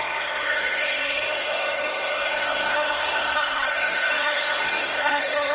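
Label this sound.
grinder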